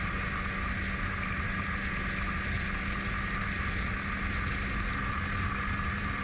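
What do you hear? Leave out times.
Ski-Doo snowmobile engine running steadily under way.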